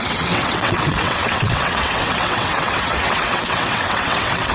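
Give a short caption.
Offal hotpot bubbling at a simmer in an aluminium foil tray on a stove: a steady, low, crackling bubbling hiss.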